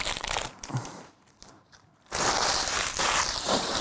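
Foil wrappers of trading-card packs crinkling as the packs are handled and torn open. The crinkling breaks off for about a second in the middle, then comes back more densely.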